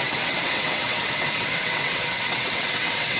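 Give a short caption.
Large log band saw running, a steady whine on several tones over a loud hiss.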